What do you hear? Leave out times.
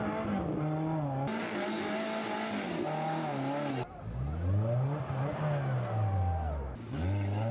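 Engines of off-road 4x4s revving hard up and down as they climb muddy slopes, in a run of short clips that cut from one vehicle to the next.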